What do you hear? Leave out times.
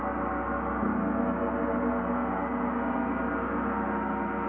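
A gong played as a steady, dense wash of many overlapping ringing tones that swell gently.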